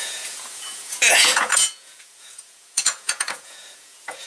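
Steel hand tools being handled at a milling machine: a loud metallic scraping clatter about a second in, then a few light metal clinks.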